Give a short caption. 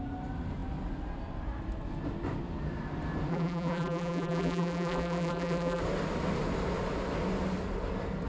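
A Keisei Line electric train pulls away from a station. After a few short tones and knocks.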